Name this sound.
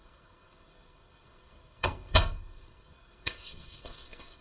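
hands rubbing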